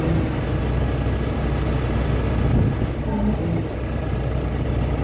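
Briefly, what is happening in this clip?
A farm machine's engine running steadily at idle.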